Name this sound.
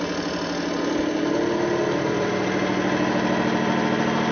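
hydraulic press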